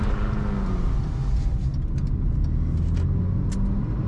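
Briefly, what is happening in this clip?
Cabin noise of a 2009 Hyundai i20 on the move: a heavy low road and tyre rumble with its 1.25-litre petrol engine running.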